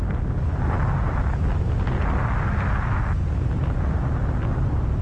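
Wind buffeting the microphone of a selfie-stick camera during a tandem parachute descent under an open canopy: a steady, loud, low rush of wind noise.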